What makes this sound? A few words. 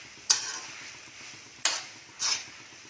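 stirring spoon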